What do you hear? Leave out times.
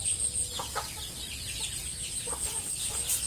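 Chickens clucking off and on in a string of short calls, over a steady high-pitched whine.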